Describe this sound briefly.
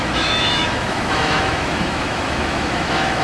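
Vehicle horns honking in several short blasts.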